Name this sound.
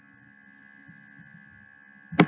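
microphone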